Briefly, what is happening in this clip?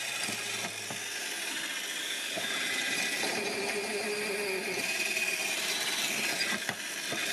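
Parkside PTBMOD 710 B2 bench pillar drill running at 500 rpm, driving a 12 mm bit into 12 mm steel without a pilot hole; the motor slows quite a bit under the load.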